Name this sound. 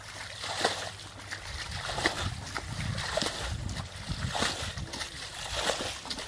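water splash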